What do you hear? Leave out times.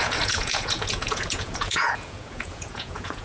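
Close-miked eating sounds: slurping thick noodles and broth and wet chewing and lip smacking.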